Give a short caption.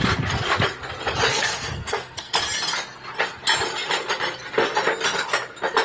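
Seat-belt retractor from a 2004 Isuzu Crosswind being worked by hand, its locking mechanism giving off a run of irregular ratcheting clicks and rattles as the webbing is pulled. This retractor's spring no longer winds the belt back in.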